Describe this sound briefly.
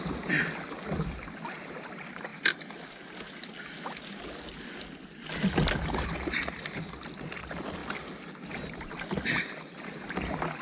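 Water sloshing against a fishing kayak's hull, with wind buffeting the microphone.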